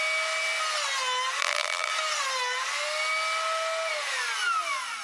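Electric router in a boring jig running at high speed with a steady whine that sags in pitch twice as the bit is fed into the wood to cut two dowel holes. About four seconds in it is switched off and winds down in a falling whine.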